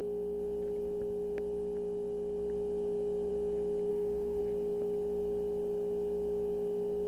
Sound effects > Objects / House appliances
MACHAppl Brazil-Machines, Appliances, Refrigerator, fridge, loud hum, light frequency, interior, Apartment, Rio de Janeiro, Zoom H6, contact mic BF mono
Sound recorded on Zoom H6 with a handmade contact microphone of a refrigerator at night, approximately 1 a.m. There's a constant, high frequency beep and a weak hum, both constant noises.